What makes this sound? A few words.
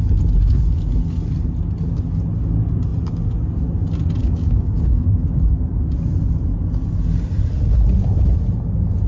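car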